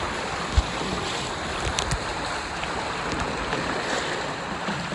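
Strong wind buffeting the microphone over water rushing past the hulls of a Hobie 14 catamaran sailing fast in 25–30 knots of wind; a steady rush with a low thump about a second in.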